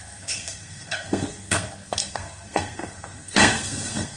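Metal clicks and knocks as a Butterfly sewing machine head is handled, then one heavy knock a little over three and a half seconds in as the head is tipped back down upright onto its base.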